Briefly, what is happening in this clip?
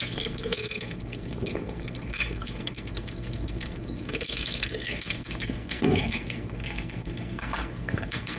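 Close-up eating noises of a person chewing a mouthful of instant ramen noodles: soft wet smacks and clicks throughout, with a few louder short slurps.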